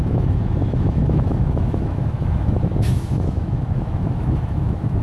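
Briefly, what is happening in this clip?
Steady low rumble of a moving vehicle.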